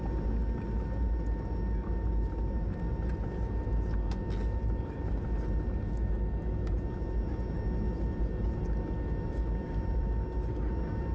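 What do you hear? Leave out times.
Cabin noise of an Airbus A320neo taxiing, heard from a window seat over the wing: its Pratt & Whitney geared turbofans at taxi power as a steady low rumble, with a thin steady whine over it.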